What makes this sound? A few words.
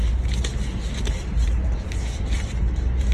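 plastic gloves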